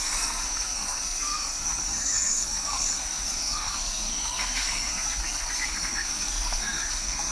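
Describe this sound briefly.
Rainforest ambience: a steady wash of running water under a constant high-pitched insect drone.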